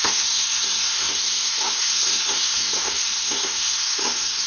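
Chopped tomatoes and onions sizzling as they sauté in a non-stick kadai, a wooden spatula stirring and scraping through them about twice a second over a steady frying hiss.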